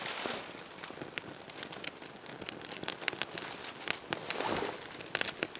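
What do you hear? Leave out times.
Dry leaves rustling as they are heaped onto a small flame.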